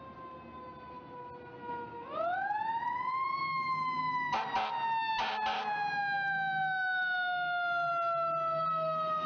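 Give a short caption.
Fire engine siren in a slow wail: its pitch sinks.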